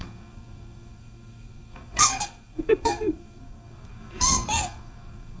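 Squeaky dog toy squeaking as a dog bites and squeezes it, in short runs of quick squeaks: one about two seconds in, another about three seconds in, and two more around four and a half seconds in.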